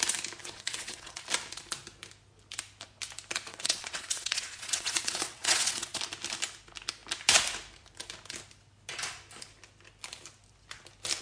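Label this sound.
plastic bag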